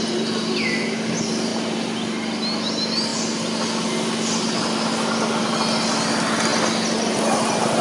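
Outdoor ambience: a steady low hum under a noisy background, with a few short high chirps and one falling whistle about half a second in.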